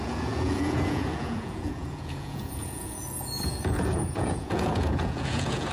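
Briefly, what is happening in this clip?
Peterbilt 348 EZ-Pack Goliath rear-load garbage truck working.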